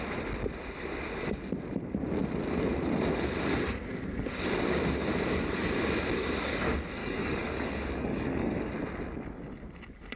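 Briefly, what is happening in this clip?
Mountain bike rolling fast down a rough dirt trail: wind rushing over the bike-mounted microphone.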